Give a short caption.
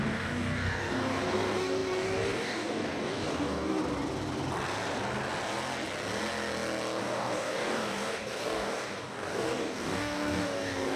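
Monster truck engine revving hard, its pitch rising and falling over and over as the throttle is worked.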